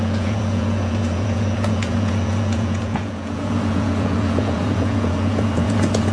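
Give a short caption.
Steady low mechanical hum of kitchen equipment, such as a ventilation fan or gas oven.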